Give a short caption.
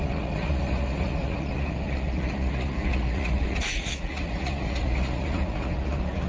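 Diesel locomotives of a train rolling slowly past with their engines running, a steady low rumble with wheels clicking on the rails.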